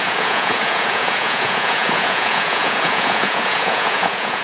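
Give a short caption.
Muddy stream pouring over small cascades: a loud, steady rush of flowing water.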